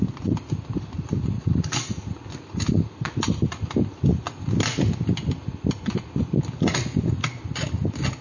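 Small screwdriver unscrewing the screws of a plastic wall dimmer switch: irregular clicking and scraping of the tip in the screw heads, with handling of the switch housing and a few louder clicks.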